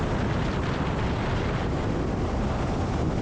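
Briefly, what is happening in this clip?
Steady wind rush buffeting the microphone while riding a Zero electric motorcycle at highway speed.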